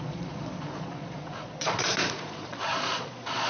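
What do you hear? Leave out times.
Hydraulic elevator car.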